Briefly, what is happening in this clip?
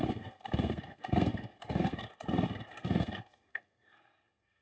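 Vintage Stihl 045 AV two-stroke chainsaw being pull-started: about seven quick pulls of the recoil starter in a row, each turning the engine over briefly, without the engine catching.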